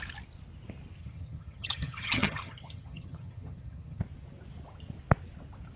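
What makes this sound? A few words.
wading in water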